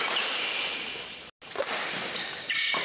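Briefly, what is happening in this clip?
Badminton rally.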